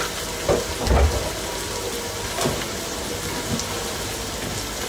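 Chopped onion and garlic frying in olive oil in a stainless steel pan: a steady sizzle, with a few soft knocks about a second in and again in the middle.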